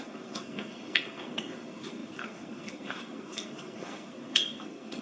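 Mouth sounds of a person biting and sucking on a peeled lime: scattered wet clicks and smacks, with two sharper clicks about a second in and near the end.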